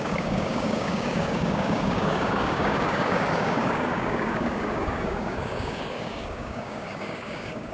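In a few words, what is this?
creek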